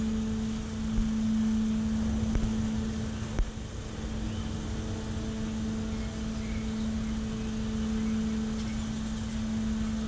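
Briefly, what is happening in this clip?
Berthed car ferry's machinery running: a steady low hum over a rumble.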